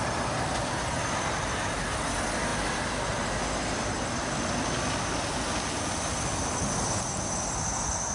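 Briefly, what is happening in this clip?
Heavy lorries (Volvo FH and Scania tractor units) running and driving slowly past at close range, a steady diesel engine and road noise.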